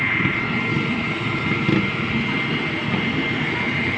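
Fire truck's diesel engine running steadily to drive its water pump, with a thin steady high whine over the low engine noise.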